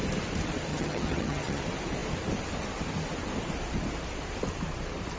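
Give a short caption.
A car driving slowly through deep floodwater, heard from inside the car by the open window: a steady rush and splashing of water around the wheels.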